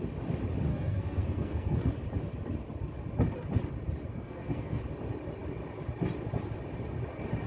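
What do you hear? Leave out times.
Indian Railways express passenger coach running along a platform, heard from its open doorway: a steady rumble of wheels on rail with clickety-clack over the joints and a few sharp knocks.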